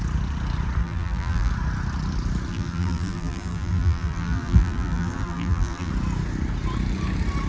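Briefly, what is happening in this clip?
Steady low outdoor rumble, the kind made by wind on the microphone and distant traffic.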